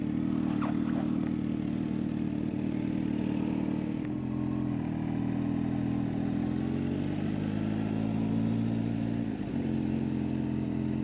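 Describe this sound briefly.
Kawasaki Ninja H2 SX's supercharged inline-four engine running at low speed with a steady hum.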